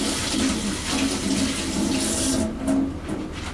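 Water running from a tap, shut off about two and a half seconds in, followed by a few light clicks.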